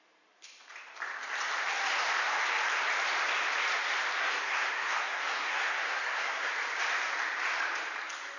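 Audience applauding: the clapping starts suddenly about half a second in, swells quickly to a full steady level, and fades away near the end.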